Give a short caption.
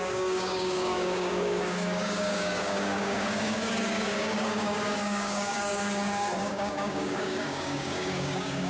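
Several four-cylinder Hornet-class race cars lapping a dirt oval.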